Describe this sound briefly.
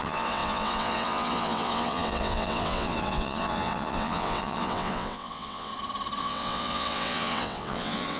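A 1/10-scale RC crawler's 540-size 27-turn electric motor and gear drivetrain whine steadily as the truck drives over rough ground.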